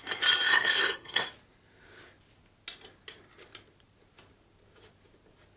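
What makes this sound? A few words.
press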